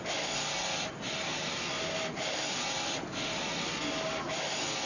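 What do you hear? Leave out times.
NC-610A direct-to-garment textile printer printing: its print-head carriage sweeps back and forth across the platen with a steady mechanical whirr.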